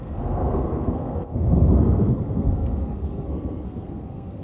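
Thunder rumbling over steady rain: a deep roll swells about one and a half seconds in, then slowly dies away while the rain hiss carries on.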